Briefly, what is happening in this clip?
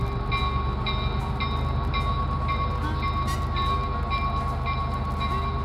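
Diesel locomotive rolling slowly by with its engine rumbling.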